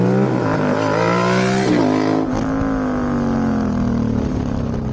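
Moto Guzzi transverse V-twin motorcycle engine accelerating hard, its note rising for about two seconds, then dropping sharply at a shift or throttle lift and running on at a steadier, slowly falling pitch.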